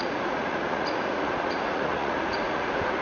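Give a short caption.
Train approaching: a steady rumble slowly growing louder.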